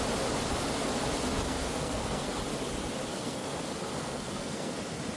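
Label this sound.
waterfall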